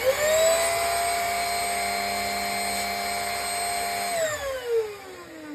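Smarock S10 Pro handheld mattress mite vacuum switched on, its motor whining up to speed almost at once and running steadily. After about four seconds it is switched off and spins down with a falling whine.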